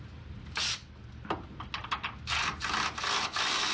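Hand wrench working a bolt under the car: a sharp scrape and a few clicks, then about two seconds of rasping back-and-forth strokes in short spells.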